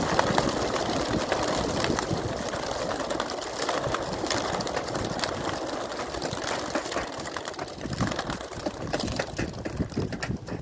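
A large flock of racing pigeons taking off together from their transport crates: a dense, rapid clatter of flapping wings, loudest at first and thinning out over the last few seconds as the birds fly off.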